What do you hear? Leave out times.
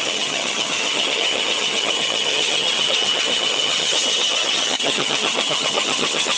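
Bell helicopter's turbine whining at a steady high pitch over the rapid chop of its spinning main rotor.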